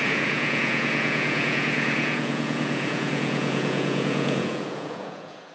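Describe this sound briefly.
Kubota B26's 1.1-litre three-cylinder diesel running steadily at throttle.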